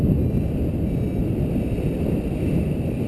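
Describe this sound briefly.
Airflow in paragliding flight buffeting the camera's microphone: a steady low wind rumble that swells and eases slightly.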